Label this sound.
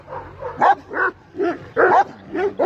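dog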